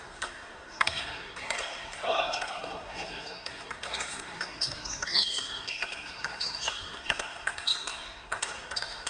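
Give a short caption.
Table tennis balls clicking off bats and tables, irregular hits from several tables at once, with voices talking in the hall.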